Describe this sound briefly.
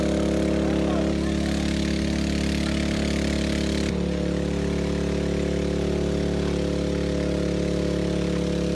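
Small engine-driven water pump running steadily, pumping floodwater out of flooded basements. Voices are faint in the background.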